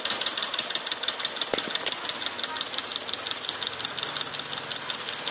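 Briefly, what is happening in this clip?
Homemade tin-can Stirling engine running.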